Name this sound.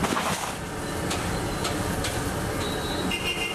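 traffic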